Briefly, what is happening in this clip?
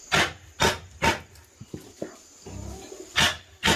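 Repeated sharp knocks struck irregularly, often in quick twos and threes, each with a dull low thud, like blows from a hand tool. A steady high-pitched drone runs underneath.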